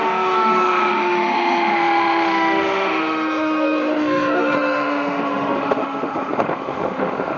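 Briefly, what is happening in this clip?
Federal Signal 3T22 three-tone mechanical siren sounding a noon blast.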